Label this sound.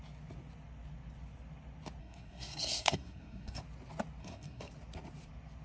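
thread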